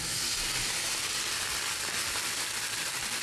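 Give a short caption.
Slices of meat frying in a hot nonstick pan, sizzling steadily.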